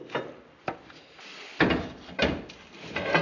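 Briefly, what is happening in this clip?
A 10-inch by 2-inch steel piece being test-fitted against a steel frame tube: irregular metal clanks and knocks, with a couple of longer scrapes of metal on metal.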